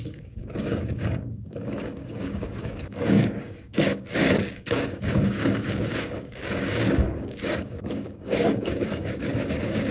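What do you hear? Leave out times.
Hands squeezing and rubbing a sponge loaded with soaked, mushy soap and thick lather: irregular wet squishing and scraping.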